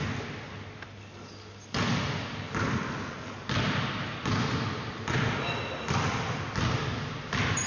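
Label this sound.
basketball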